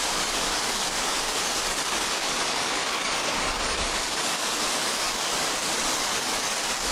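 Waterfall crashing onto rocks: a loud, steady rush of falling water, with a brief low rumble near the end.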